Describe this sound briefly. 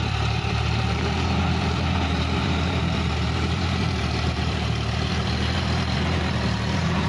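Sonalika DI-50 RX tractor's diesel engine running steadily under load while its rotary tiller churns a flooded paddy field, growing louder as the tractor comes closer.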